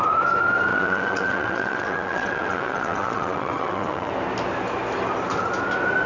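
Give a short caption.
An emergency-vehicle siren wailing in slow sweeps.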